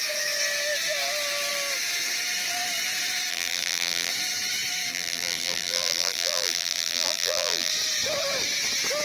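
Zipline trolley pulleys running along the cable: a steady whine that creeps up a little in pitch, with wind rushing over the microphone.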